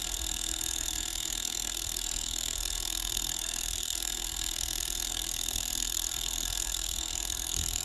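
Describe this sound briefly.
Model Froment electromagnetic engine running steadily: a rapid, even ticking from its revolving armature and contacts, over a steady hum of several fixed tones.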